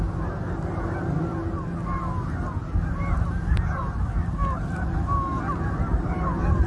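A flock of geese honking, many overlapping calls at once in a steady chorus.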